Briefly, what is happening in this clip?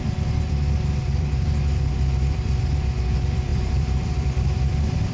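The V8 engine of a V8-swapped Mazda Miata running, its speed stepping up from idle to a higher held speed and back down several times.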